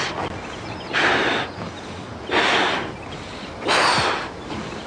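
A man blowing up a balloon by mouth, taking five loud, gasping breaths about one every second and a half.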